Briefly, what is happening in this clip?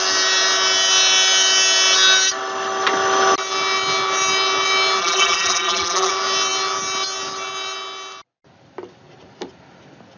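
Combination planer-thicknesser running with a steady whine and hiss as a wooden board feeds through its thicknesser.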